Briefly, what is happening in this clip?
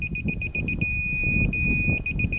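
Laser level receiver on a measuring staff beeping at a high pitch.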